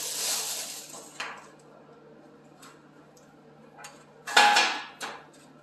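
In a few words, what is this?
mallet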